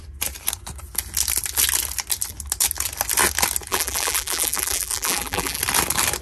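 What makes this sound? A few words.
foil wrapper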